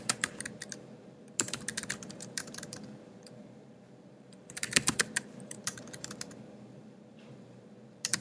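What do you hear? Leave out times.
Typing on a computer keyboard: quick runs of key clicks in about six short bursts separated by pauses, over a faint steady hum.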